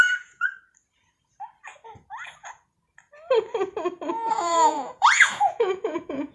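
Baby laughing: a short high squeal at the start, a few brief giggles, then a long run of rapid laughs from about three seconds in, with a high shriek near the end.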